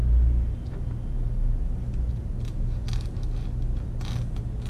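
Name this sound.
rumble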